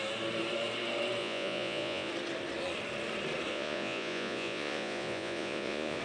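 Several motorcycles riding round the vertical wooden wall of a wall-of-death drum, their engines running hard in a dense overlapping drone, the pitch rising and falling as the bikes circle.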